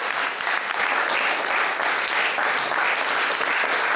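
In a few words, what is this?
applause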